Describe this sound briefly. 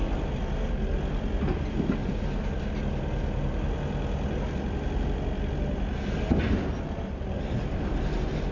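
Forklift working at the side of a truck trailer.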